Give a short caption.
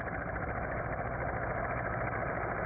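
A steady, engine-like rumble that starts abruptly just after a moment of silence and slowly grows a little louder.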